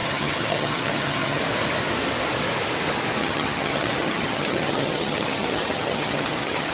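Sım waterfall pouring into the rocky stream at its foot: a steady, even rush of falling and running water.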